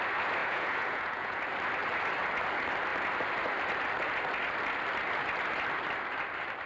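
Large luncheon audience applauding at the close of a speech, a steady dense clapping that thins out near the end.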